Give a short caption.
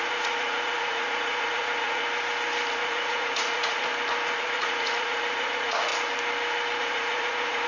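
Double corner cutter (paper miter) running between cuts: its electric motor and belt drive give a steady hum with a constant tone.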